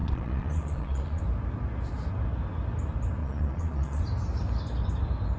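Outdoor ambience at a pond: a steady low rumble with a few faint, short high chirps from small birds scattered through it.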